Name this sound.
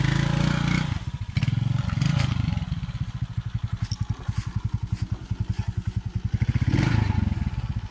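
motorcycle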